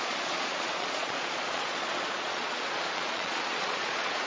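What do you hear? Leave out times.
Mountain stream cascading over rock slabs into a pool, a steady, even rush of falling water.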